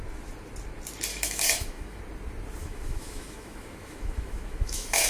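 Dry lentils rustling and rattling as a hand picks them up and drops them into a clear plastic mug of water. The sound comes in short spells, a little over a second in and again, louder, near the end.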